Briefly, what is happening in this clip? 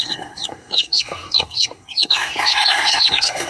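Newly hatched chicks peeping constantly.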